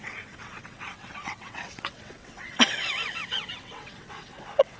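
Bullmastiff dogs panting and whining, with a quick wavering whine about three seconds in and a few short sharp yips near the end.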